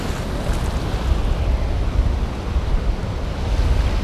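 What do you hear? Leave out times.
Ocean surf breaking and washing up a sandy beach.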